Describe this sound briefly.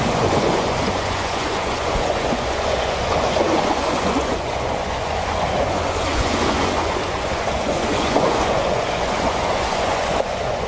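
Small sea waves lapping and splashing at the shore in a continuous wash that swells and ebbs, with a low steady hum underneath.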